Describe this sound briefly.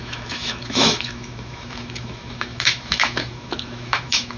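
Close-miked chewing and biting of soft food, with scattered wet mouth clicks.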